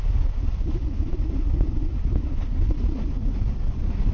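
Suburban electric local train running at speed, heard from inside the carriage: a steady low rumble of the wheels on the track, with a few faint clicks.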